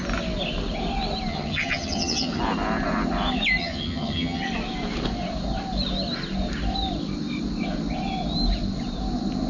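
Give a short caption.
Birds chirping and calling: many short high chirps over a steadily repeated lower call.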